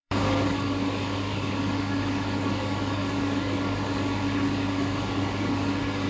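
Steady mechanical hum of aquarium hall machinery: a low drone with a higher steady tone over an even hiss.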